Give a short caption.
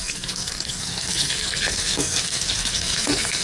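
Shallots, curry leaves and dried red chillies sizzling in hot coconut oil in a metal kadai, with a few sharp clicks as they are stirred.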